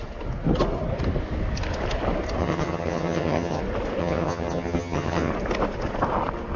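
Mountain bike ridden over rough trail, heard from a rider-mounted camera: a steady rumble of wind and trail noise on the microphone, with frequent clicks and knocks from the bike rattling over the ground.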